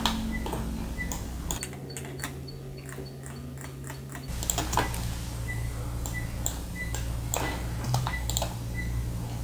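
A few scattered clicks of a computer mouse and keyboard over a steady low hum.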